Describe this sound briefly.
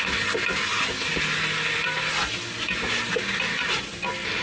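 Raw chicken pieces sizzling in hot oil with onions and garlic in a stainless steel stockpot, stirred with a wooden spoon that scrapes and clicks against the pot.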